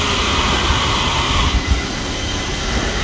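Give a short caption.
Toyo Rapid Railway 2000 series electric train braking alongside the platform: its motor whine falls in pitch over a steady rumble and hiss.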